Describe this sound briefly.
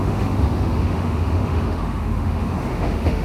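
Steady low outdoor rumble: wind on the microphone mixed with vehicle traffic noise.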